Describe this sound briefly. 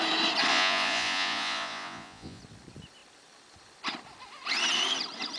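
Peg Perego ride-on toy jeep driving on asphalt, its electric drive motors and gearboxes whining at full power.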